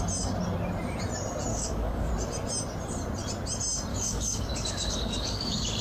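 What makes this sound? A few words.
birds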